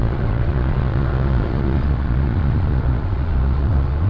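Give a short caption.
Alfa Romeo Alfetta engine heard from inside the cabin while driving, holding a steady note.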